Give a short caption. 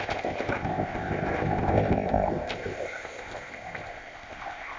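Muffled underwater water noise picked up by a GoPro inside its waterproof housing.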